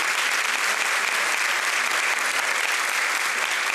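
Audience applauding in a concert hall, a dense, steady clapping.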